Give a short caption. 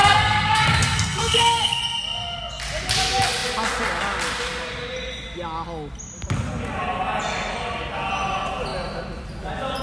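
Basketball game on a hardwood court in a large echoing hall: the ball bouncing and players' voices calling out, with sharp knocks and short squeals scattered through.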